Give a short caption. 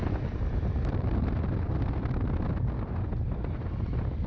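Dual-sport motorcycle engine running while riding, buried under heavy wind buffeting on the microphone.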